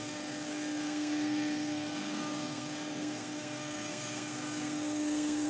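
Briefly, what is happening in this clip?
Blue Elephant 2131 ATC CNC router spindle running at a steady pitch while its bit routes a curved groove into a board. Over the constant tone.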